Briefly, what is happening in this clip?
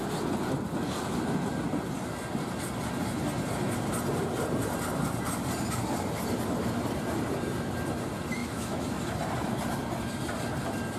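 Freight train of boxcars rolling steadily past up close: a loud, continuous rumble with the clickety-clack of steel wheels over the rail joints.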